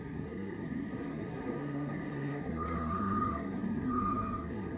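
ASV compact track loader's diesel engine running steadily while it works dirt. A reversing alarm beeps twice in the second half, each beep a single steady tone lasting under a second.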